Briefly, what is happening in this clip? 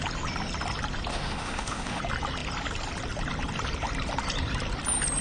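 Ladle stirring chocolate syrup in a steel saucepan: the liquid swishes and sloshes steadily as it cooks and thickens.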